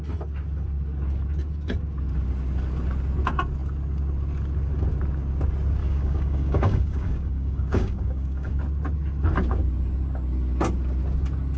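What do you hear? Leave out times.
John Deere 200LC (Hitachi EX200) excavator's diesel engine running steadily under load while it tears out a tree, with repeated cracks, snaps and knocks from branches and wood breaking and being shoved.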